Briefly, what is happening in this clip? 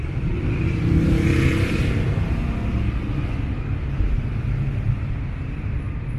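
City street traffic: vehicle engines running in a steady low rumble.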